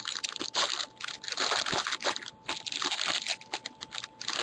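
A trading-card pack's wrapper crinkling and tearing as it is handled, in irregular crackly bursts.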